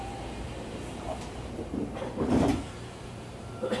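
Inside a Tokyu 3000 series train: a low steady hum of the car, with a loud thud and rattle about two and a half seconds in and a couple of sharper knocks near the end.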